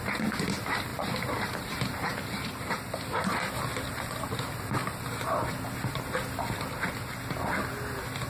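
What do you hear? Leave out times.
Great Dane licking peanut butter out of a plastic jar: irregular licks and mouth smacks with sharp little clicks, coming in clusters throughout.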